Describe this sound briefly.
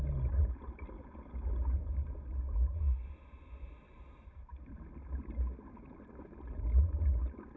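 Scuba diver breathing through a regulator underwater: a short hiss on each inhale.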